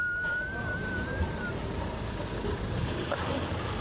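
Steady low rumble of street traffic and idling engines, with one long, thin whistle that rises slightly over the first second and a half.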